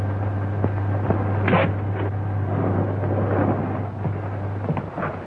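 Steady low hum and hiss of an old film soundtrack, with a sharp knock a little over one and a half seconds in and a few lighter knocks near the end.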